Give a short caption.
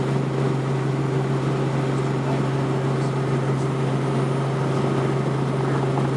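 Light helicopter's engine and rotors heard from inside the cabin as it comes in low over the airfield to land: a steady drone with a strong low hum.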